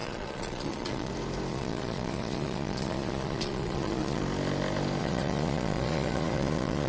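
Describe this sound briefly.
Small DC motor driving a homemade model water pump, running with a steady hum.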